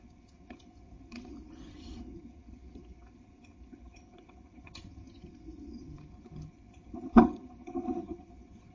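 Close-miked chewing and biting into a tandoori chicken leg, soft and irregular, with one sharp click about seven seconds in that is the loudest sound.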